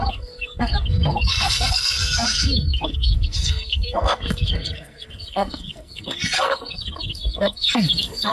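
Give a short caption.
Goats bleating again and again, mixed with chickens clucking.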